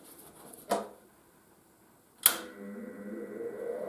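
A click, then a gap of dead silence, then a sharp switch click about two and a half seconds in as the Parkside PFDS 120 A2 flux-cored wire welder is turned on, followed by its steady hum.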